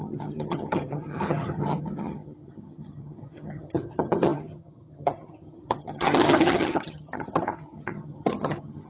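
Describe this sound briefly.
Hands sloshing and splashing vegetables (green onions, carrots, tomatoes, potatoes) in a plastic bucket of water, in irregular splashes with water running off.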